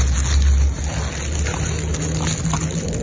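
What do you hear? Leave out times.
Radish leaves rustling and crinkling as hands push through and handle the foliage, a crisp crackle that sounds almost like plastic.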